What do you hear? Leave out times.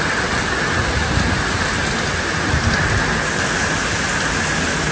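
Steady rain falling.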